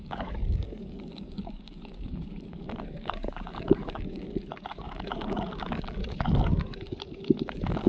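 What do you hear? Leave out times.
Muffled underwater sound heard through a GoPro's waterproof housing: irregular low rumbles and gurgling as water moves around the submerged camera.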